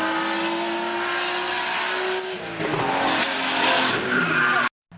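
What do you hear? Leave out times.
Motor vehicle engine held at high revs, its pitch climbing slowly.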